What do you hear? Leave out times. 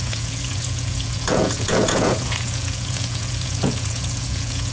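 Lobster stir-frying in a wok: a steady sizzle over a low hum.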